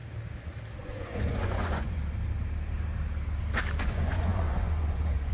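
Cadillac XT5's 3.6-litre V6 idling, heard as a steady low exhaust rumble at the tailpipes that grows louder about a second in.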